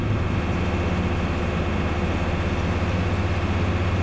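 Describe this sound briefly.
A farm tractor's diesel engine runs steadily with a deep drone.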